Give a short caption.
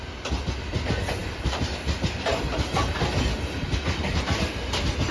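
Freight train of open gondola wagons rolling past close by: a steady wheel-on-rail rumble with the clickety-clack of wheels over rail joints.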